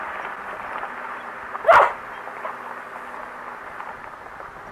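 A dog barks once, a single short bark about one and a half seconds in, over faint steady background noise.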